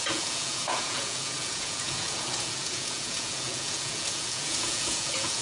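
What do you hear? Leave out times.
Garlic, onion and ginger sizzling steadily as they sauté in a little oil in a stainless steel pot.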